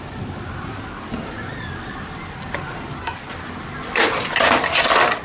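Gamo Swarm Fusion 10X Gen 2 break-barrel air rifle being re-cocked after a shot: about four seconds in, a quick run of four sharp mechanical clacks within about a second, then one more sharp click at the very end.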